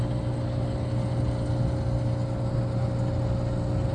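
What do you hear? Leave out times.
A steady, low electric motor hum with a faint higher tone over it and a light hiss, unchanging throughout.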